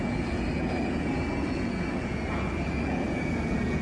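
Express train's passenger coaches rolling slowly past into the platform as the train arrives. Their wheels rumble steadily on the rails under a thin, steady high squeal.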